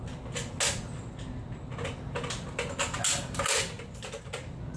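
Plastic clicks and rattles of a toy Nerf blaster being worked by hand: a handful of separate sharp clicks, the loudest two a little after three seconds in, with no dart shot.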